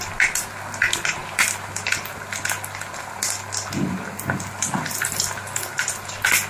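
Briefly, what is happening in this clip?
Egg onion pakoras deep-frying in hot oil in a kadai over low heat.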